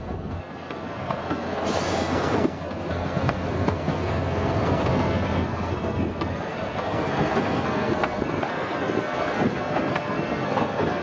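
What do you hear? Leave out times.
Miniature park train rolling along its narrow-gauge track: a steady rumble with the wheels clicking over the rail joints.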